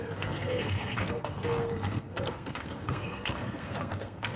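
Hands kneading fresh chhena in a stainless steel bowl: soft squishing with irregular clicks and taps of fingers and curd against the metal.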